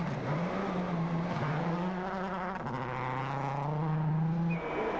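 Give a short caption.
Mitsubishi Lancer WRC rally cars' turbocharged 2.0-litre four-cylinder engines driven hard on a stage. The pitch climbs and drops back in steps at each gear change, again and again as the cars pass.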